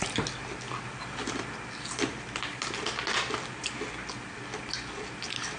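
A child chewing potato chips, with a few faint, sharp crunches.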